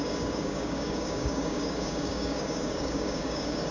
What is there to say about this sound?
Sound effects > Objects / House appliances
Refrigerator Running
Sound of a Fridge running. Recorded with a ZOOM H6 and a Sennheiser MKE 600 Shotgun Microphone. Go Create!!!
Fridge, House, Refrigerator, Appliances, Compressor